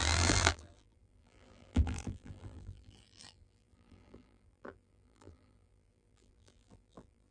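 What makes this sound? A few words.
cordless drill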